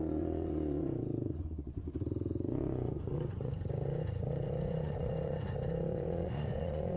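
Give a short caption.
Honda 400EX ATV's single-cylinder four-stroke engine running as the quad is ridden, its revs climbing and dropping back several times.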